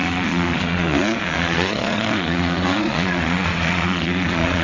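Several motocross bikes racing, their engines revving up and down so that their pitches rise and fall and overlap one another.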